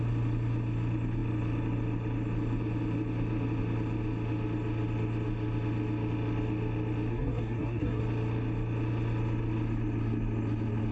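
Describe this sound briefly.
Motorcycle engine running steadily at road speed.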